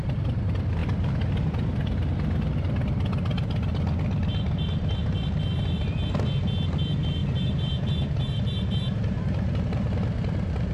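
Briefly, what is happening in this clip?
Harley-Davidson V-twin motorcycle engines rumbling steadily at parade pace. Horns sound in three bursts of short, repeated beeps.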